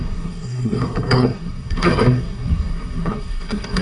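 Hand-turned 4-inch bench vise: metal-on-metal scrapes and clunks from the vise screw and its sliding handle, a few separate strokes about a second apart.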